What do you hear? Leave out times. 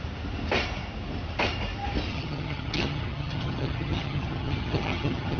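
Shah Latif Express passenger train rolling out of the station, its wheels clicking over rail joints and points above a steady low rumble, heard from an open coach door.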